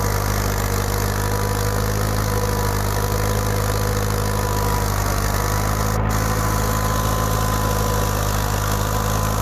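Old tractor engine running steadily under load while pulling a plough through heavy ground, with a thin steady whine above the low engine note.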